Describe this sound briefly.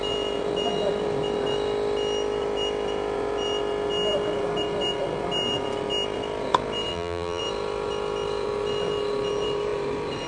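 Steady electrical hum from a phone-screen frame-and-glass separator machine.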